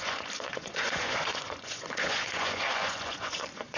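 Rolled oats with dried cranberries, raisins and nuts rustling and crunching as a hand mixes them in a bowl, in repeated strokes.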